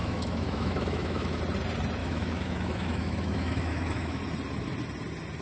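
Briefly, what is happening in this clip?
KAI CC201 diesel-electric locomotive's engine running as it passes, growing louder as it comes close and fading as it moves away.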